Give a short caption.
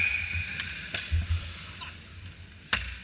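Ice hockey skates scraping and carving the ice close to the net, with sharp clacks of sticks and puck.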